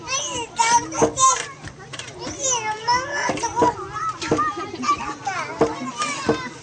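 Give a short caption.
Children chattering and calling out in high voices, with repeated dull thuds from a wooden lever rice pounder's pestle striking rice in a stone mortar.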